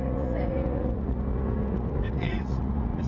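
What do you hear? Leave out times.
BMW M4's twin-turbo inline-six heard from inside the cabin, accelerating through the gears.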